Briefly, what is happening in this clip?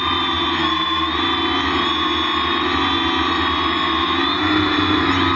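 Electric motors and propellers of an ArduCopter-flown drone, heard from its onboard camera.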